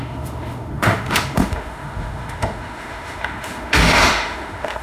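Exterior door being opened: three sharp clicks of the latch and handle about a second in, then a short rushing sound near four seconds as the door swings open.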